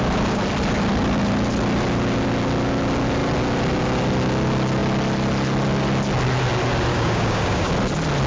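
VW Beetle rally car's air-cooled flat-four engine running hard, heard from inside the car, its pitch climbing slowly and dropping about six and a half seconds in and again near the end. A steady hiss of tyres on gravel runs underneath.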